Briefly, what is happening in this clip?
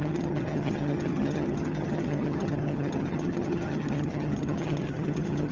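Tram running along street track, heard from inside: a steady rumble of wheels on rails and motor.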